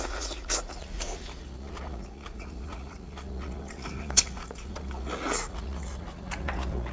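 Close-miked chewing of a mouthful of kimchi and rice, with a few sharp clicks, the loudest about four seconds in. Under it runs a low steady drone of a helicopter flying overhead.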